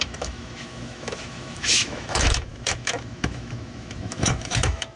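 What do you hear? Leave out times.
A few light clicks and knocks.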